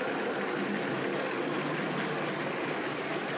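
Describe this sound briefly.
Model railway trains running on the track.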